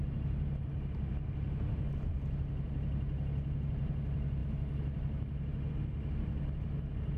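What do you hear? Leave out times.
Scania coach's engine and tyres heard from inside the cabin near the rear, a steady low drone with road rumble as the coach cruises along the highway.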